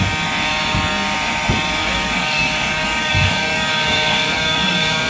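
Black & Decker 7.2 V cordless handheld vacuum running with a steady motor whine, its nozzle held against a cat's fur.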